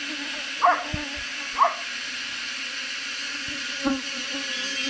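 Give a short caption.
Steady hum of a swarm of bees, with a dog barking in about eight short, separate barks over it.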